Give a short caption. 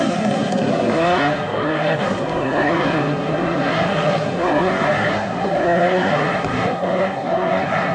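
Car engine held at high revs through a burnout, with the rear tyres spinning.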